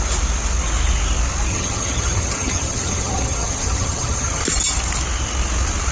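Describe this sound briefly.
Sheep feeding at a metal hay-and-fodder rack.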